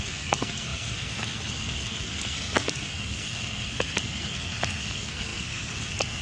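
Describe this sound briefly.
Steady rain falling, with scattered sharp ticks of single drops landing close by.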